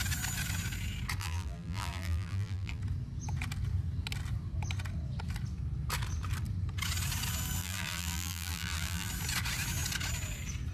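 Toy RC rock crawler's small electric motors and plastic gearboxes whirring as its wheels are driven from the transmitter, in two spells: one at the start and one from about six and a half seconds in, with sharp clicks of the plastic body being handled in between.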